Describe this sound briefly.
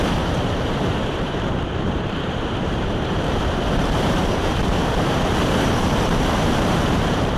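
Loud wind rush from air streaming past the onboard camera of a radio-controlled glider in flight. The noise stays steady, dipping briefly a couple of times.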